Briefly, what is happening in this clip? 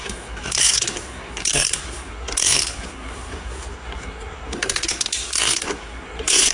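Socket ratchet clicking in short bursts on its back-strokes while a stud remover unscrews a stud from an engine block.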